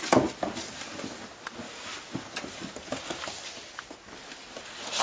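Springer spaniel puppy scrabbling about on a wooden floor while it plays with a fabric dog bed: scattered quick taps and small knocks, with a louder knock about a third of a second in.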